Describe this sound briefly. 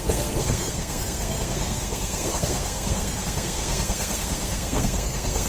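Train running along the track, heard through an open carriage window.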